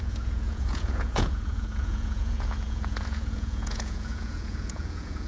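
BMW E34 535i's M30B35 3.4-litre straight-six running steadily at idle. A single sharp knock sounds about one and a half seconds in.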